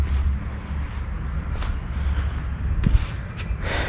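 Footsteps on concrete over a low rumble that is strongest in the first second and then eases.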